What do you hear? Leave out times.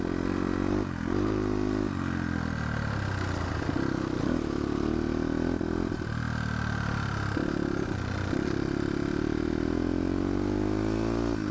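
Dirt bike engine being ridden hard, its pitch climbing and dropping again and again as the rider revs up and shifts.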